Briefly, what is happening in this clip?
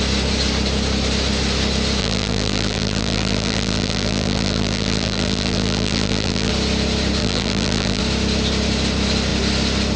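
Electric-motor-driven combined hammer mill and disk mill running steadily while grinding charcoal into powder.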